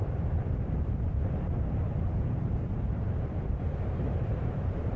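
Steady, deep rumbling roar of the erupting Fagradalsfjall volcano, heaviest in the low bass and without a break.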